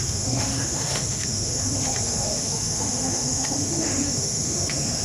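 Insects such as crickets or cicadas droning in a steady high-pitched chorus, with a few faint sharp clicks scattered through it.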